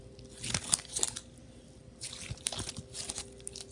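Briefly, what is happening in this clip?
Pink slime being squeezed, kneaded and pressed flat by hand on a hard countertop, giving irregular sharp pops, clicks and crackly squelches as air pockets burst.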